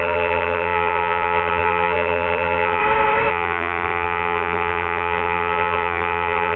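DJI FPV drone's motors and propellers whining steadily in flight, one pitched tone with its overtones; the pitch dips briefly twice, a little after halfway and again near the end, as the throttle eases.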